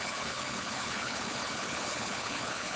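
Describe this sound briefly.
150 kVA biogas generator's engine running steadily just after being started.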